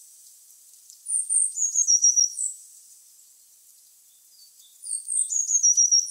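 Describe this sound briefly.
Small songbirds singing high-pitched.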